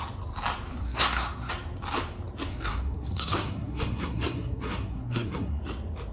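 Two people biting into very crispy potato chips and chewing them: a loud crunch of the first bite at the start, then a run of crunchy chews, about three a second.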